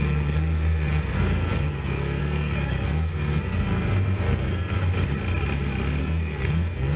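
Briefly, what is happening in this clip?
Racing quad (ATV) engine running under throttle, its pitch stepping up and down as the rider works the throttle and gears, over a constant rush of noise.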